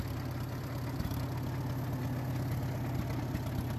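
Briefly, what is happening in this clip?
1944 Farmall A's four-cylinder gasoline engine idling steadily.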